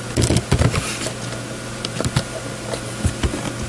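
Computer keyboard keystrokes: a quick burst of four or five key presses about half a second in, then a few single clicks spaced out over the next three seconds. A single mouse click comes near the end.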